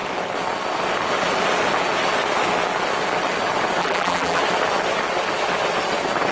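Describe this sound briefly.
DJI Phantom 4 quadcopter's motors and propellers running steadily in flight, a loud even whir heard from a camera mounted just beneath the drone, with faint whining tones that shift in pitch now and then.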